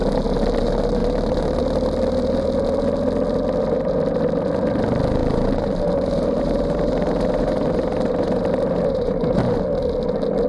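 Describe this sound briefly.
Ducati XDiavel S's 1262 cc L-twin engine running steadily at cruising speed, an even drone that holds its pitch with only slight wavering.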